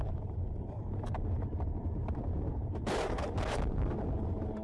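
Steady low road and wind rumble inside a moving car, recorded by a dashcam. About two and a half seconds in comes a loud, noisy crash lasting under a second, a collision. Near the end a tone slides steadily down in pitch.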